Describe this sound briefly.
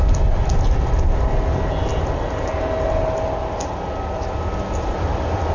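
Heavy rain falling, with sharp ticks of drops striking close by over a low, even rumble.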